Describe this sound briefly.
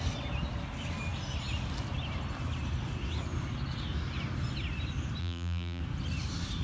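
Early-spring morning bird chorus: many birds calling at once, a dense mix of short high chirps and trills, over a steady low background rumble.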